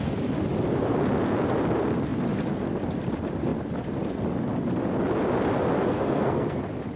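Wind rushing over the microphone of a camera riding on a moving rollercoaster. The noise swells about half a second in and eases off near the end.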